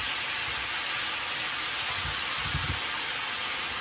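Morels and chopped shallots sizzling steadily in a frying pan of hot butter and oil, with a few soft low thumps from the pan and its contents being handled.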